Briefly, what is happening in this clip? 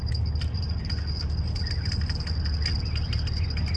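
Steady outdoor background: a low rumble under a constant high-pitched whine, with a few faint clicks.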